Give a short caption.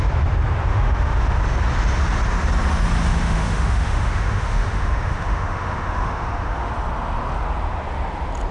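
Jet engine noise from an AirAsia X Airbus A330-300 with Rolls-Royce Trent 700 engines as it taxis onto the runway.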